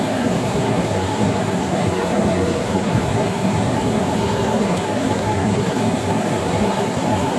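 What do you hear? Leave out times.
Steady mechanical hum with several constant tones, from a running household appliance.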